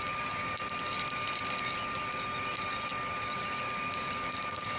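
Light, irregular scratching and ticking of a hobby knife scoring the covering film on a model aircraft wing, with a faint steady high whine behind it.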